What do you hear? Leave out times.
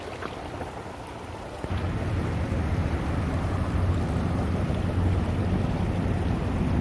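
Steady, faint outdoor background hiss with a few light ticks.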